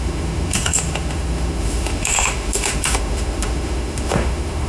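Computer keyboard keys being pressed: irregular single clicks, with a quick run of several a little over two seconds in.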